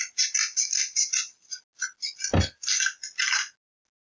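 Quick, crisp crackles and rustles of magazine paper being handled and cut with scissors, with one dull thump about two and a half seconds in.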